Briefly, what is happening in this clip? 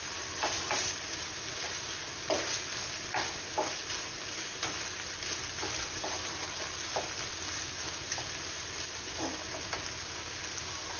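A wooden spatula stirs shrimp and vegetables in a nonstick pan, knocking and scraping against the pan at irregular intervals over a steady sizzle of frying.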